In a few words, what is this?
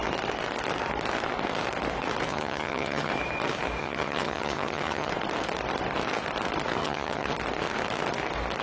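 fireworks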